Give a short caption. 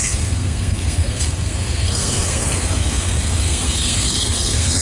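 Union Pacific double-stack intermodal train rolling past, its well cars giving a steady rumble on the rails.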